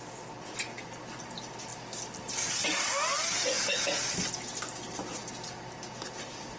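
Kitchen tap running into a stainless steel sink for about two seconds, starting about two and a half seconds in. A couple of short sharp clicks follow near the end.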